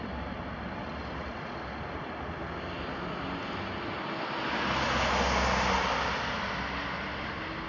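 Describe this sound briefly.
An engine running.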